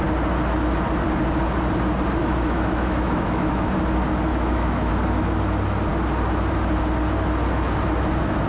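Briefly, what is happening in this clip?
TVS Apache 200 single-cylinder motorcycle engine running steadily at cruising speed, with road and wind noise, echoing inside a road tunnel.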